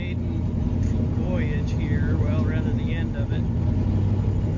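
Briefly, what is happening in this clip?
Turbocharged 351 Windsor V8 of a 1995 Mustang running while the car is driven, heard from inside the cabin.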